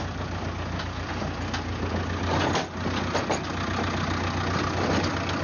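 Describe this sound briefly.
JCB 3DX backhoe loader's diesel engine running steadily as the machine drives, its engine speed stepping up and down several times.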